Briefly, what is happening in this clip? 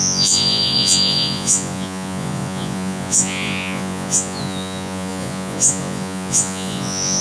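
Birds chirping.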